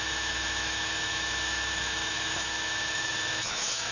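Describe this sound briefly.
A power tool running steadily at a workbench, giving a constant whine over a grinding, hissing noise. A few brief knocks and short changes in the running break it.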